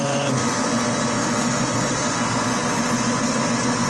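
Metal lathe running steadily as the cutter turns the steel workpiece under flood coolant: an even machine hum with several steady tones and a hiss over the top.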